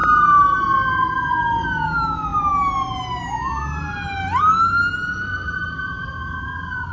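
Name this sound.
siren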